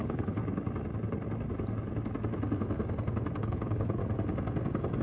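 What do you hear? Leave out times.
Firefighting helicopter flying low overhead with a water bucket on a long line, its rotor beating steadily and loudly.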